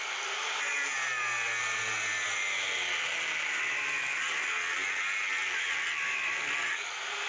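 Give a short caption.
Corded angle grinder cutting through one end of a small transformer clamped in a vise. It runs at steady full speed, its pitch wavering as it is pressed into the cut.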